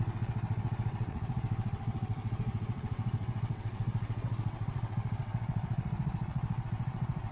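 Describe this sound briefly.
Engine of a sawmill running through a milling session.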